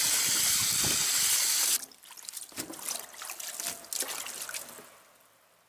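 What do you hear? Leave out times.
Kitchen tap running into a stainless steel sink onto a pile of yellow bush beans.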